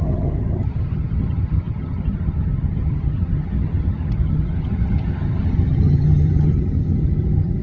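Steady low rumble of a car driving, engine and road noise heard from inside the cabin. About five and a half seconds in, a steady low hum joins it.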